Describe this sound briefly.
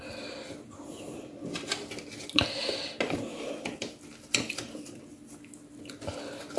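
Raw sweet potato chips coated in spice mix and olive oil being tossed by hand on a plate: faint, irregular clicks and rustles as the pieces knock and slide against each other.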